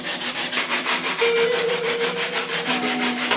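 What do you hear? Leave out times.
240-grit sandpaper wet-sanding a foam-board model aeroplane fuselage.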